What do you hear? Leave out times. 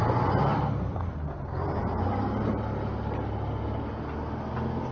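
Diesel engine of a semi truck idling with a steady low hum.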